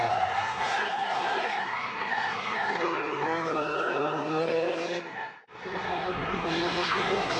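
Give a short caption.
Inside the cabin, the Nissan 200SX S13's swapped R35 GT-R twin-turbo V6 runs with a slowly rising pitch.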